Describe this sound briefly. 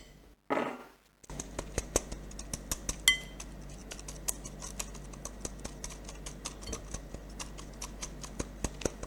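A floured turkey shank shaken in a fine metal mesh sieve over a glass bowl to knock off the excess flour.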